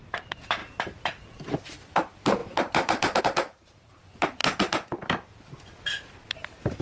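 Sharp knocks and clicks on a glued-up pine tabletop and its pipe clamps as it is handled and adjusted. Scattered at first, then a quick run of about eight knocks a second around the middle, a short pause, another brief run, and a few more near the end.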